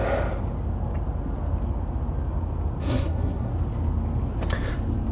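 A few soft breaths from a person, over a low steady hum of room tone.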